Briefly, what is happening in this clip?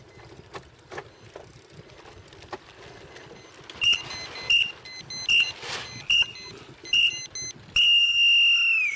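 High-pitched race-start sound signal: one short blast.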